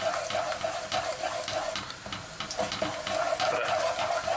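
Wooden spoon stirring melting sugar in a pot on the heat, scraping steadily over the bottom as the sugar turns to caramel, with a light knock of the spoon about two and a half seconds in.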